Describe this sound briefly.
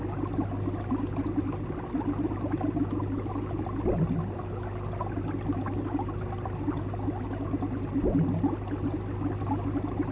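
Fish tank bubbler: air bubbles rising and bursting in aquarium water in a continuous, steady burble over a low hum.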